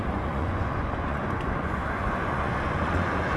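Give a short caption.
City road traffic: a steady hum of cars.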